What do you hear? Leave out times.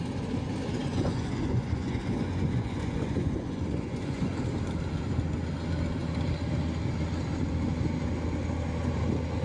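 Crawler rice combine harvesters running under load while cutting and threshing rice: a steady diesel engine sound mixed with the churn of the cutter bar and threshing machinery.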